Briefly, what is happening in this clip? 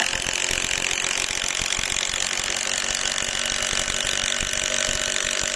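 Makita cordless impact driver hammering a long screw into a timber sleeper.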